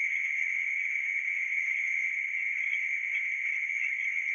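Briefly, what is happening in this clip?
Continuous, high-pitched, unbroken insect trill, the night-time call popularly known in Indonesia as the 'earthworm sound' but made by a mole cricket.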